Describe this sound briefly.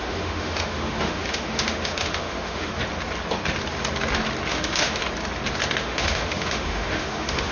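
Chicken pieces sizzling in a frying pan with irregular crackles as the marinade is poured in from a plastic zip-lock bag.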